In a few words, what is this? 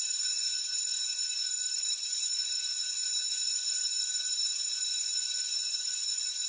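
school bell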